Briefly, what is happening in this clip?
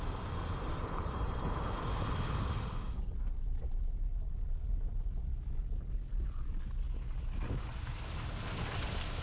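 A vehicle's engine pulls away and speeds up, its pitch rising.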